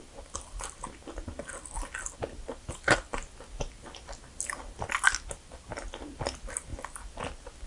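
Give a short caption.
A person chewing and biting cinnamon rolls: a dense run of small wet mouth clicks, with a few louder ones now and then.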